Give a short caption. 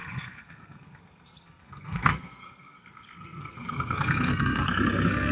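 Farm tractor's diesel engine running steadily under load while ploughing a dry field with a tine cultivator.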